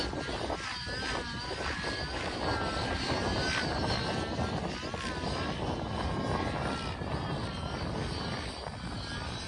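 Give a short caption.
Nitro-powered Protos 700 RC helicopter flying overhead: its glow-fuel engine and main rotor run continuously, the pitch rising and falling as it climbs, flips and changes direction.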